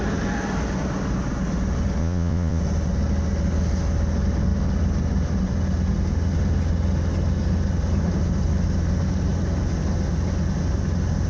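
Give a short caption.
Vehicle engine and road noise heard from inside the cab while driving, a steady low rumble.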